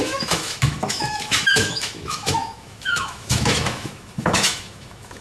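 Chocolate Labrador retriever puppy whining in a series of short, high squeaks, among scattered knocks and rustling.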